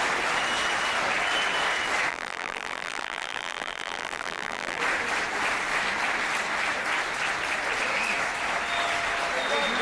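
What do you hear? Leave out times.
Audience applauding steadily for a middle school jazz band, with scattered voices calling out and cheering over the clapping.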